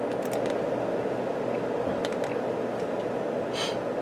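Steady hum of running computer equipment, with a few faint mouse clicks in the first second and again around two seconds in, and a brief hiss just before the end.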